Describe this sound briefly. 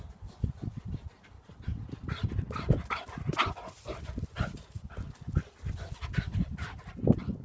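Greyhound panting, with irregular soft thumps and rustles as it moves about on dry grass.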